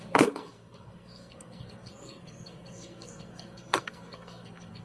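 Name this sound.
clicks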